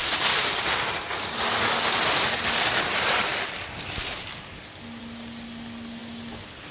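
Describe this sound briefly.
Food sizzling and spitting in a frying pan on an electric hot plate.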